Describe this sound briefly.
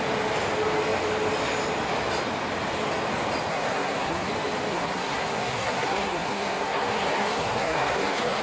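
Norfolk Southern freight train of autorack cars rolling steadily across a stone-arch bridge: a continuous rumble of wheels on rail, with brief faint wheel squeals now and then.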